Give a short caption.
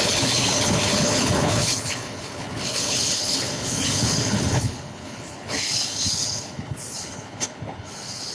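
KTM ETS electric trainset pulling out of the station: a whine rising in pitch as it gathers speed, over wheel and rail noise.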